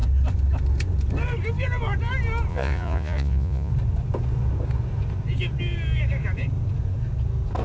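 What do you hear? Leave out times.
People talking off and on over a steady low rumble.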